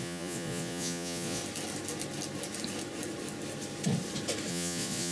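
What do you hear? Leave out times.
Flat brush stroking acrylic paint onto paper: a soft, continuous scratchy brushing, with four sharp clicks spaced through it.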